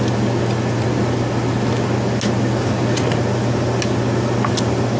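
A few short, sharp plastic clicks from the partly disassembled Canon VIXIA HF G30 camcorder's housing as it is gripped and worked apart by hand, the loudest a little under halfway through, over a steady low hum.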